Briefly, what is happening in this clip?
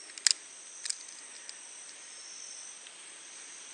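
Insects droning steadily in a high, even two-note chorus.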